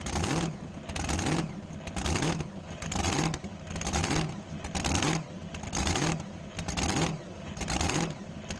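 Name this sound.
boat engine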